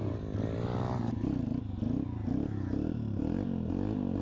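Kayo pit bike's YX 140cc single-cylinder four-stroke engine running on the move, its note rising and falling over and over with the throttle, with one higher rev about a second in.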